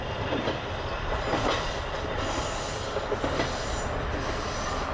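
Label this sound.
railway crossing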